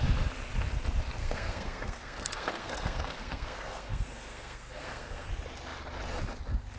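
Mountain bike riding over a dirt and rock trail: tyres rolling and crunching, with irregular knocks and rattles from the bike over bumps, and wind rumbling on the microphone.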